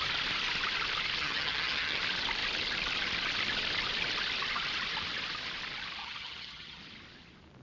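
Water running and splashing in a steady hiss, fading out over the last few seconds.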